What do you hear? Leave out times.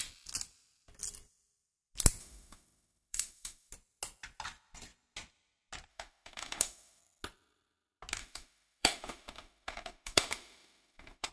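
Irregular small clicks, taps and scrapes of 3D puzzle pieces being pressed out of their printed sheet and slotted into the model by hand.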